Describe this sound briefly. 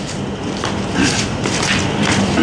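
Flip-flops slapping and scuffing on concrete in irregular steps during kicks and spins.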